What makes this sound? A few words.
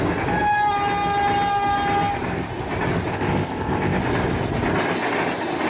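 train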